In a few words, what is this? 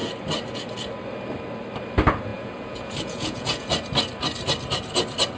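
fish scaler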